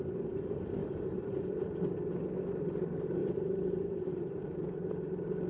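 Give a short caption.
Vehicle engine running steadily at low speed over a rough gravel road.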